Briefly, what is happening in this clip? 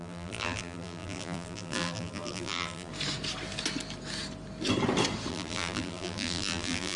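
Pug puppies play-fighting on a hardwood floor: irregular light clicks and scuffles of paws and claws on the wood.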